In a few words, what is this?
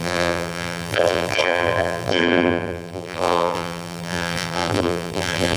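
pull-up bar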